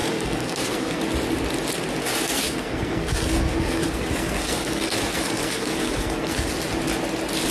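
Steady hum and air noise of an electric fan running in a small room, with a few brief rustles of cotton saree cloth being handled, the longest about two and a half seconds in.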